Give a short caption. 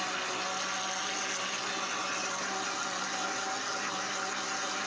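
Countertop blender running steadily, its motor beating a liquid batter of milk, oil, eggs and wheat flour.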